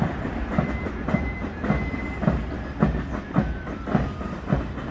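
The march approaching down the street: a steady beat of thumps, about two a second, over a low rumble, with a few short high tones.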